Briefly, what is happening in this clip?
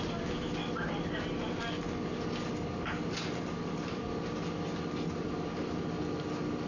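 Diesel engine of a KiHa 40 series railcar running steadily as the train travels along the line, heard from the driver's cab, with a few scattered sharp clicks.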